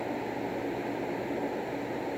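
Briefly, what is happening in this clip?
Steady low droning background noise with a faint constant hum, unchanging throughout.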